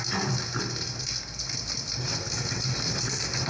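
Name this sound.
dog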